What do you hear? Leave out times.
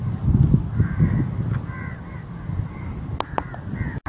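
Crows cawing again and again over a low outdoor rumble.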